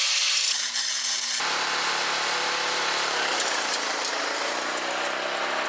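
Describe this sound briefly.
An angle grinder spins up with a rising whine and grinds metal with a loud hiss.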